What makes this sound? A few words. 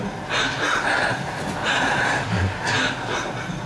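breathing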